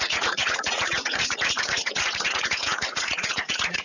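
Audience applauding loudly: dense, rapid clapping from many hands.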